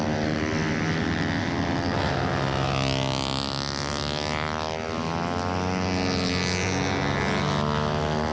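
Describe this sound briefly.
Motorcycle engines running: a steady engine note underneath, with a racing motorcycle's engine rising and falling in pitch as it is revved through the gears around the track.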